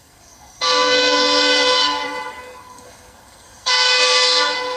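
Air horn of an approaching ALCO WDM-3A diesel locomotive sounding twice: a longer blast of over a second, then a shorter one about three seconds later. Each is a chord of several steady tones that dies away in an echo.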